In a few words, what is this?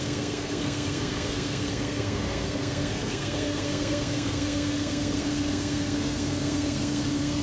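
diesel locomotive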